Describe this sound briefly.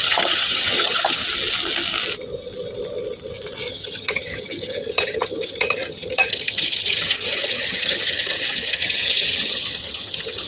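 Tofu and pasta sizzling in hot oil in a frying pan while being stirred, with a wooden spatula and chopsticks clicking and scraping against the pan.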